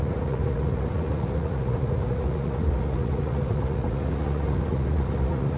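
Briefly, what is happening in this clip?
Komatsu D53P crawler bulldozer's diesel engine running steadily, a low engine note with a steady whine over it.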